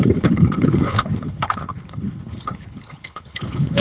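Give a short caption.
Wind and water sounds aboard a small boat at sea.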